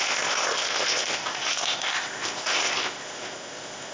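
Clear plastic bag crinkling as a small folding knife is worked out of it: a dense run of crinkling, then two short bursts, stopping about three seconds in.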